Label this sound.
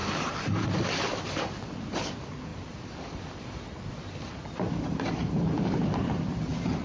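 paper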